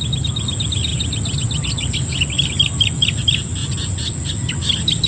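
Nature ambience of quick, high chirps, many to the second, fast and regular at first and then more scattered, over a steady high tone and a low rumble.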